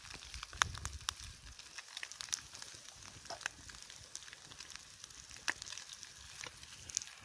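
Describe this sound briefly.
Bacon and eggs sizzling in a frying pan over a wood campfire, with scattered pops and crackles.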